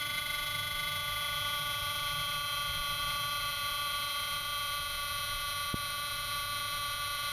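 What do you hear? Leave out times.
Electric-motor-driven hydraulic gear pump running with a steady whine of many tones, under load with the oil forced over the relief valve at around 200 bar, working normally on ISO 32 mineral oil.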